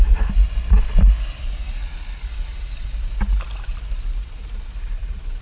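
Wading footsteps through shallow flood water: sloshing and splashing, with two heavier splashes a little over half a second in. A low rumble of wind on the action camera's microphone runs underneath.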